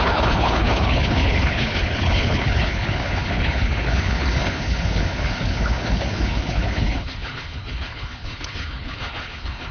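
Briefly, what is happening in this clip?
Steam locomotive and its passenger coaches running past with a steady rumble of wheels on the track.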